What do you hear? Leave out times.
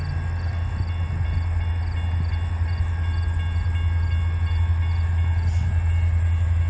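Approaching CN freight train led by an EMD SD70M-2 diesel locomotive: a low engine rumble that grows steadily louder.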